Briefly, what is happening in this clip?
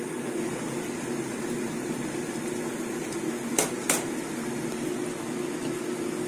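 Steady low rushing kitchen noise from cooking.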